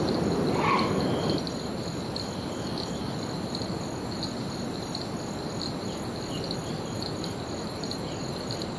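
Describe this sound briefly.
Rainforest insects chirring steadily and high, with a few short bird chirps.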